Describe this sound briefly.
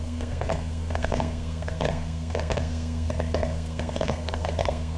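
Hands handling a small notebook at a wooden desk.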